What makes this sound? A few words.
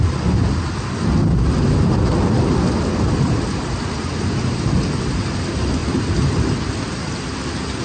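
thunder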